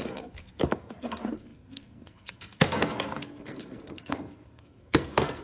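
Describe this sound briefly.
Cockatoo scuffling with its toys on a hardwood floor: a busy, irregular run of knocks, taps and thuds as toys and the bird strike the wood, some of them loud.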